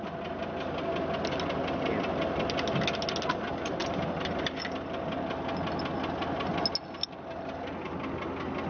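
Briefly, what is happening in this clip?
Farmall H tractor's four-cylinder engine running steadily as the tractor moves, with a fine regular ticking of its firing.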